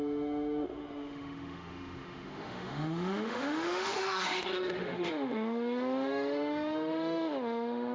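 BMW M4 accelerating hard past at close range, the engine note climbing as it goes by, then upshifting twice as it pulls away, with a sudden drop in pitch at each shift before it climbs again.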